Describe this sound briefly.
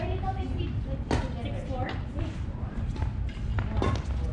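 Badminton rackets striking a shuttlecock, sharp cracks at irregular intervals throughout, with footfalls on the wooden court, echoing in a large sports hall. Voices talk in the background.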